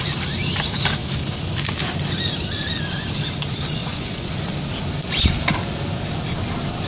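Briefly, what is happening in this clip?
Axial SCX24 micro RC crawler driving over broken concrete: scattered clicks and scrapes of its tyres and chassis on the rock.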